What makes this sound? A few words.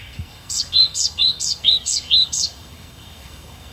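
songbird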